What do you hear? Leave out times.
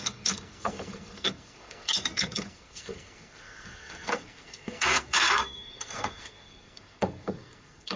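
Steel lathe tooling being handled and fitted: irregular metal-on-metal clanks, clicks and short scrapes as the toolpost is taken apart and the toolpost drill body is slid into its holder.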